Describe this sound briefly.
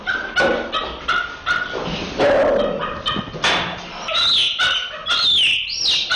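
Monkey screaming in distress as a keeper grabs it.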